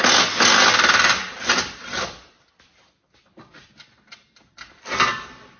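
Cordless impact driver hammering on a bolt of a Range Rover Sport's rear reinforcing bar, undoing it: a burst of about two seconds beginning about half a second in, then a shorter burst near the end.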